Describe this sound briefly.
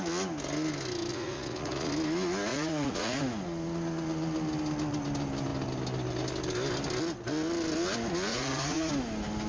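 Yamaha Banshee quad's two-stroke twin engine being ridden hard on a dirt trail, revving up and dropping back over and over as the throttle is worked and gears change.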